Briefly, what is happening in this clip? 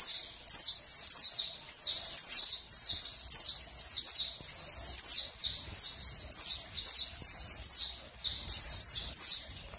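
Female white-eye (pleci) calling.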